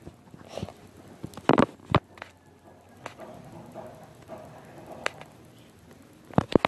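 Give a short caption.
Light handling of a plastic gel pen over paper: scattered sharp clicks and taps.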